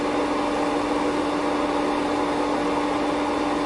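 Steady background hum: one constant mid-low tone over an even hiss, like a cooling fan or ventilation running, with no clicks or changes.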